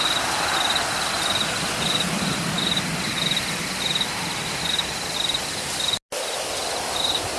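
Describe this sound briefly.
Forest ambience.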